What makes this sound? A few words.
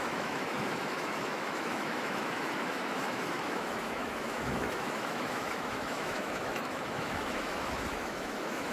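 river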